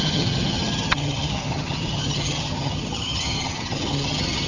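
Small electric motor and rotor of a toy RC helicopter running as it sits on the pavement: a steady high whine whose pitch wavers slightly with the throttle, over a low rumble. A single sharp click comes about a second in.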